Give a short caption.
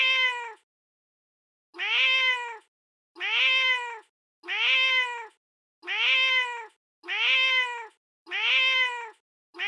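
Recorded domestic cat meows played back from a cat-sounds app, one clip after another. First come two long, drawn-out meows.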